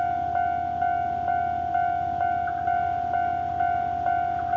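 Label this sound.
level crossing alarm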